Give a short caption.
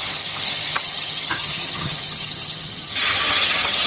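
Hot coconut-oil tempering of mustard seeds, dried red chillies and curry leaves poured into a simmering curry.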